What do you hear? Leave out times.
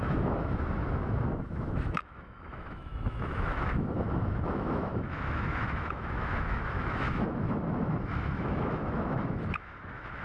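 Strong wind buffeting the microphone of a paraglider pilot's camera in flight.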